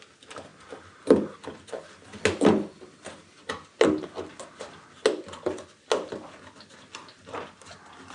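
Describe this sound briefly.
Rubber door seal of a Siemens IQ300 front-loading washing machine being worked onto the rim of the front panel opening by hand. There are scattered short rubbing and knocking sounds as the rubber is pressed, rolled and pulled against the edge.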